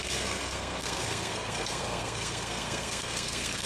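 Water from a hose spraying and splashing steadily onto wet, muddy ground, over a low steady hum.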